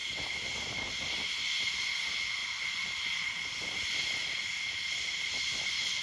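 F-16 jet engine running steadily, a high-pitched whine held at one pitch over a low rumble.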